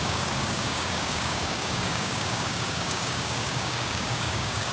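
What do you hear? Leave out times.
Heavy rain pouring down steadily on lawn, shrubs and pavement.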